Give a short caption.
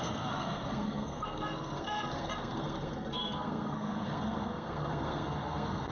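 Steady road-traffic and engine noise heard from inside a moving car in slow traffic.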